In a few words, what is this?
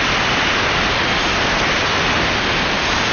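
angle grinder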